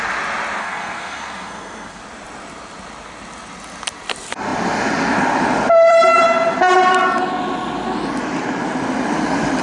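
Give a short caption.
A rail horn gives two short blasts.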